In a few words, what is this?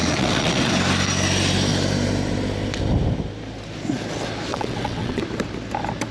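vehicle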